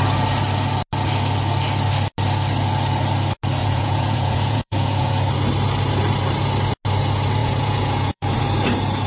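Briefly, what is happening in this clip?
A hydraulic straw baler's motor and pump running with a steady low hum.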